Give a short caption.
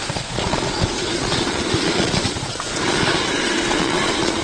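Hoofbeats of a ridden American Paint Horse gelding walking over snow-covered ground, a steady run of short hoof falls.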